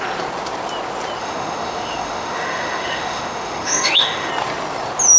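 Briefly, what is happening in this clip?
Wild birds calling in woodland.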